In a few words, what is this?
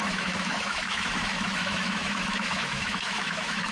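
stream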